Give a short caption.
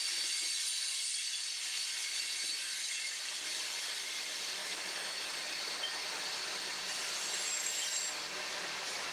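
Covered hopper cars of a unit grain train rolling past, their wheels squealing steadily with high-pitched screeching tones over the running noise of the cars.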